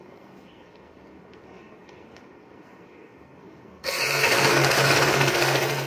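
A Vidya straight-stitch sewing machine is quiet for a few seconds while the fabric is set in place, with only faint handling ticks. About four seconds in it starts abruptly and runs a rapid, even burst of stitching for about two seconds, then stops.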